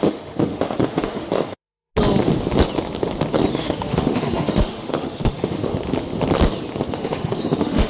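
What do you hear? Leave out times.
A fireworks display: constant crackling of firecrackers under repeated sharp bangs of bursting shells.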